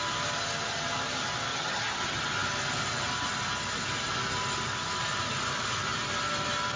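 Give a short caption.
Band saw headrig sawing lengthwise through a large, hard pine log as the carriage feeds it past the blade: a steady, loud mechanical whine of several tones over a dense hiss from the cut.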